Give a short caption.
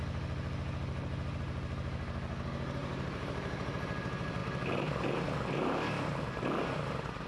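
A 2005 Suzuki C50 Boulevard's 805 cc V-twin idling steadily after a start.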